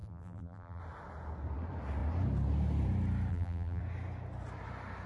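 A car driving past on the road, its engine hum and tyre noise swelling to the loudest about two and a half seconds in, then fading as it moves away.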